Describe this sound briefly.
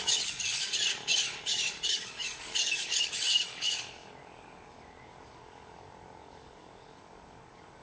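Green parakeets (maritacas) screeching in bouts of rapid, harsh, repeated calls.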